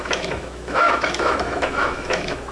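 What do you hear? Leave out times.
Cricut Maker cutting machine's motors whirring in short start-stop runs as the tool carriage and mat rollers move.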